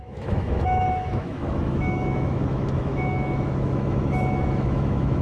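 Volvo truck's seatbelt warning chime beeping about once a second over the steady drone of the diesel engine in the cab. The belt is fastened, so the chime is a false seatbelt warning, a seatbelt sensor error.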